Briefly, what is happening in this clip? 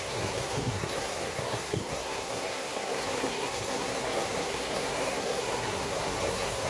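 Heavy rain falling steadily: an even, unbroken rush of water.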